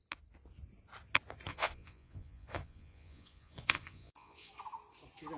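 Steady high-pitched chirring of a chorus of insects such as crickets, with scattered sharp clicks and taps over it, the loudest about one and a half and four seconds in.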